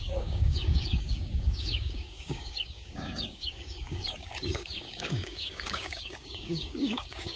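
Small birds twittering in quick, high, falling chirps, with a few short, low, falling whines from puppies at play.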